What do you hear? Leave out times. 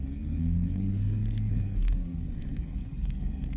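Mitsubishi ASX engine heard from inside the cabin, pulling away and accelerating, with a deep rumble throughout. Its pitch climbs and drops again a few times as it is taken up through the gears.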